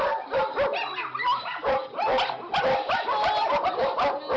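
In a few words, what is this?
dog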